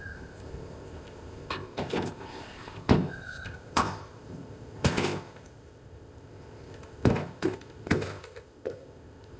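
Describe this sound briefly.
Repeated sharp knocks and clatter of metal tongs, a serving spoon and stainless-steel lids at a hot dog steam table.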